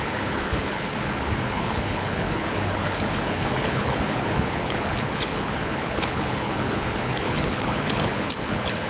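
Light clicks and ticks of small metal and plastic parts being handled and fitted together by hand, over a steady hiss. The sharpest click comes near the end.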